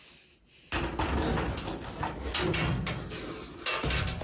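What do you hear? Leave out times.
Locker door being unlocked and opened: a few small clicks.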